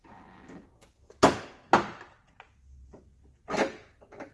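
Plastic knocks and clicks as a 1998 Toyota Tacoma's side marker light is pushed out of its mounting: two sharp knocks about half a second apart a second in, then a few lighter taps near the end.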